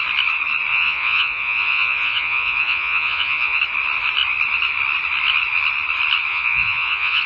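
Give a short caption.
A steady, dense night-time chorus of calling frogs, a continuous fast trilling that never breaks.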